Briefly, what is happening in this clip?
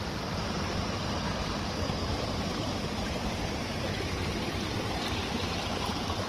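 Small mountain stream running over and between boulders, a steady splashing rush of water.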